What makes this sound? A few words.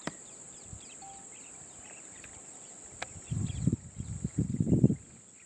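insects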